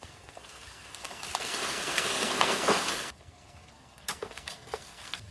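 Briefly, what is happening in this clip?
Banana plant being brought down for its bunch.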